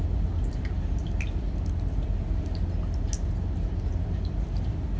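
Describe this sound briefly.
Winter rain dripping: scattered single drops tick at irregular intervals over a steady low rumble.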